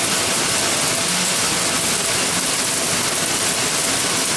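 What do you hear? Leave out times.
Plastic-flake colour sorting machine running: a steady, dense hiss and rattle of machinery and falling flakes, with a few faint steady hum tones.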